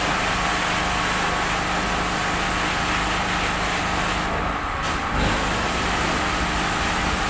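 Pressure washer spraying water onto a car's body and windows: a steady hiss that breaks off twice for a moment about halfway through.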